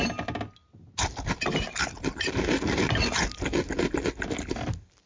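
A dense flurry of faint crackles, clicks and rustles in two runs, with a short break about half a second in. It stops abruptly near the end.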